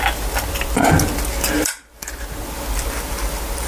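Locking pliers gripping and twisting the seized output shaft of a Subaru Outback rear wiper drive: a short effortful voice sound about a second in, then a sharp click, with the shaft stuck fast. A brief dropout follows.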